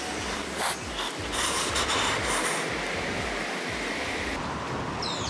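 Wind buffeting the microphone: a steady rushing noise over an uneven low rumble. A bird gives two short falling chirps near the end.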